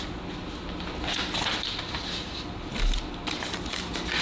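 Hands handling paper and a cardboard shipping box: scattered rustles and light taps as a paper item is pulled out of the box, with a soft low bump about three seconds in.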